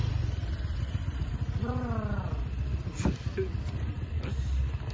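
Motor scooter's small engine idling with a steady low rumble. There is a short call from a voice about two seconds in and a sharp click a little after three seconds.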